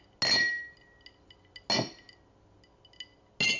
Sound effects > Objects / House appliances
Glasses clink
Glasses with ice water, clinking, set down.
clink, glass, glasses, cheers, toast